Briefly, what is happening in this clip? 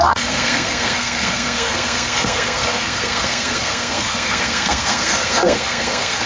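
Water running steadily, as from a tap while ingredients are washed.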